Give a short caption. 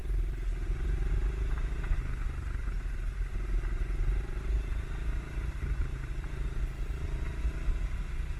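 Mini bike engine running under way, its pitch stepping up and down as the throttle opens and eases, over a low rumble from the ride.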